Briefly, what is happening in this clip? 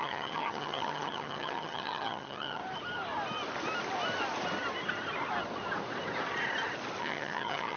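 A large flock of waterbirds calling over one another in a dense, continuous chatter.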